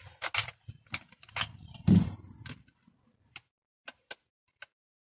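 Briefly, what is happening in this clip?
Clicks and clatter of a plastic BMX pedal and hand tools being handled and worked on.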